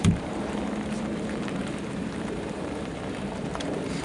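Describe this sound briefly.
Earth being thrown onto a coffin in an open grave: a steady noise of falling soil.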